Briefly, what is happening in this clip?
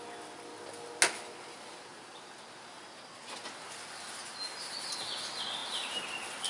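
Meat sizzling on a grill with scattered sharp clinks and taps of metal grilling utensils.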